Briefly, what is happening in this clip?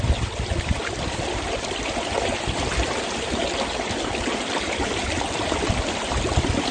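Mountain stream, swollen after rain, running steadily over rocks: a continuous, even rush of water.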